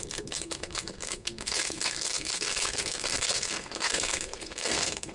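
Foil wrapper of a trading-card pack crinkling and tearing as it is opened. It is a dense run of crackles that builds about one and a half seconds in and stops just before the end.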